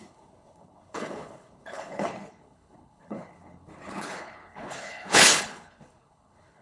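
Several metallic clanks and scrapes of metal parts and tools being worked at an MTZ tractor's wheel hub, with the loudest, ringing clank about five and a half seconds in.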